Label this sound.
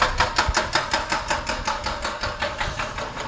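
motorcycle engine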